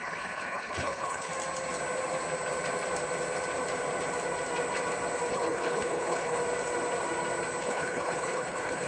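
Drill press running steadily with a twist drill boring into an aluminium block held in a machine vise; a click about a second in, then the cutting noise with fine ticks of chips.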